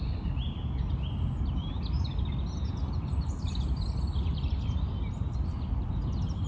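Small birds chirping and twittering over a steady low background rumble, with a single sharp click at the very end.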